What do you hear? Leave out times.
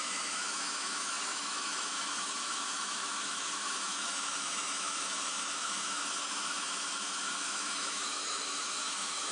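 Small handheld hair dryer running on its high setting, a steady loud rushing of air with a faint motor hum.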